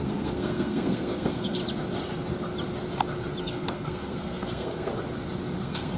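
Low, steady rumble of Frisco 1630, a 2-10-0 Decapod steam locomotive, and its train, growing slightly fainter as it moves away. A few short bird chirps are heard about one and a half seconds in, and there are two sharp clicks.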